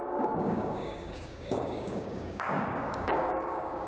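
Bocce balls striking on an indoor court: sharp clacks and thuds, several times, each followed by ringing in the hall and voices of spectators.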